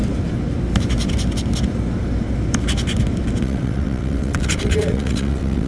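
A pencil scraping the coating off a scratch-off lottery ticket in short, quick strokes, over a steady low rumble.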